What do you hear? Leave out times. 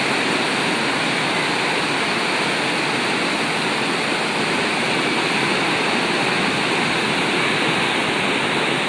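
Clark Fork River in spring flood, its fast, churning water rushing steadily past concrete bridge piers.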